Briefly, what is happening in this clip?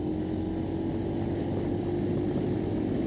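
Motorcycle engine running as the bike gradually speeds up: its tone rises slowly and it grows steadily louder, over a rush of wind and road noise.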